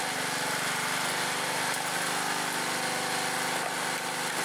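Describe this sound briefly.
Tecumseh small engine on a hydraulic log splitter running steadily, driving the pump while logs are split. Its note dips and shifts briefly a few times as the hydraulic ram takes the load.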